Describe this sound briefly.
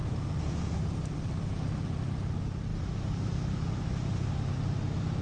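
Steady city street traffic on wet roads, with a low engine rumble from nearby vehicles.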